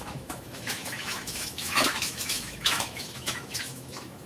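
Water from a garden hose splashing over a small monkey and into a plastic bucket of water, with irregular louder splashes.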